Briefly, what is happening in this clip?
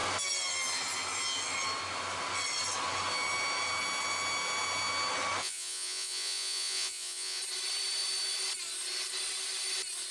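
A few handling clicks and knocks.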